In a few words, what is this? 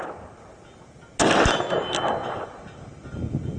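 revolver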